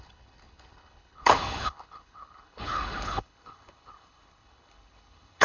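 Splitting axe striking a firewood round near the end: a sharp crack as the round splits, then quick knocks as the pieces fall. A single sharp knock comes earlier, about a second in. A crow caws several times in the background between them.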